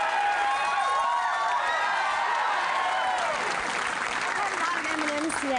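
Television studio audience cheering and applauding, many voices shouting and whooping over one another. A single voice stands out near the end.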